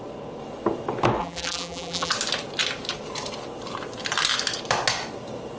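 Dark chocolate chunks clinking in a small ceramic ramekin and dropping onto a crumbly graham-cracker crust in a metal springform pan, with crackly rustling as fingers press them into the crumbs. A few sharp clicks about half a second in and again near the end, where the ramekin knocks against the counter.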